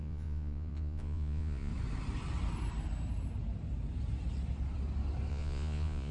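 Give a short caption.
Steady deep road-and-engine rumble of a car driving, heard from inside the cabin.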